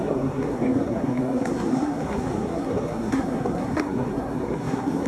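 A person chewing a bite of pizza, with a few faint, scattered mouth clicks over a steady low hum.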